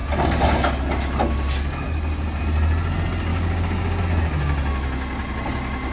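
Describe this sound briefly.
Natural-gas-powered automated side-loader garbage truck idling with a steady low hum.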